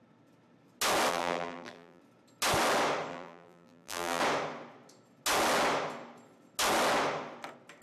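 Colt Defender compact .45 ACP pistol fired six times in slow, even succession, about a second and a half apart. Each shot is loud and echoes off the walls of an indoor range.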